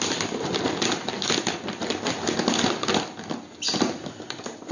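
Dry wood smoking chips rattling and rustling as they are tipped and handled out of their bag: a dense patter of small clicks that thins out after about four seconds.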